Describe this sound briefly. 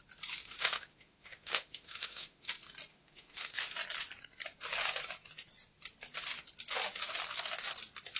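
A crumpled sheet of aluminium foil crinkled and shaken by hand in repeated bursts of bright crackling, its position shifting as it is carried around the microphone pair.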